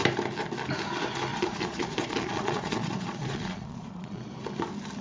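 Small shaving brush whipping shaving-soap lather in a bowl: rapid, even strokes of wet squishing, easing off briefly about three and a half seconds in before picking up again.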